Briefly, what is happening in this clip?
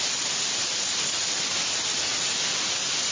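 Compressed-air blow gun hissing loudly and steadily as it blasts air into the rocker-box pockets of a Royal Enfield cylinder head, clearing out leftover engine-flush oil.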